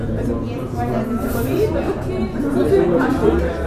café bar walker, hauptplatz 21, 4020 linz